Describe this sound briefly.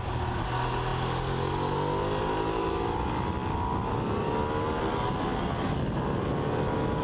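Ducati 848's 849 cc L-twin engine at full track pace, heard from a camera on the bike: the revs drop sharply a few times under braking and climb again through the gears.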